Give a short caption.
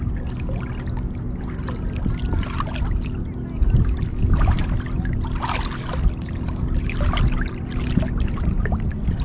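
Small waves lapping and splashing around a camera held at the water's surface, with a low wind rumble on the microphone.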